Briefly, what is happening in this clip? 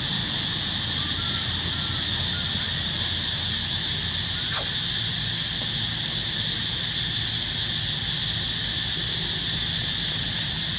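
Steady outdoor ambience: an even high-pitched hiss.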